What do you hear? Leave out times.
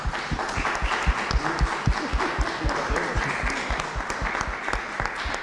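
Audience applauding.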